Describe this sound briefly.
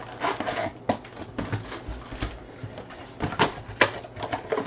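Hands opening a Panini Contenders football card box on a table.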